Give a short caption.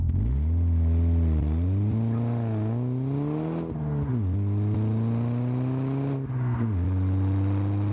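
Exhaust of an Audi A4 2.0 TFSI turbocharged four-cylinder, pulling away and accelerating through four upshifts, each a rising pitch cut by a short drop at the gear change.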